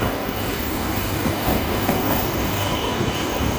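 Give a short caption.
E2 series Shinkansen train in 200 series livery pulling into the platform: a steady rumble of the passing cars with a thin high squeal from the wheels and a few scattered knocks as it rolls in.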